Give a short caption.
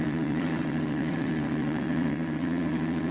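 A vessel's diesel engine running steadily at constant speed: a low drone made of several steady tones.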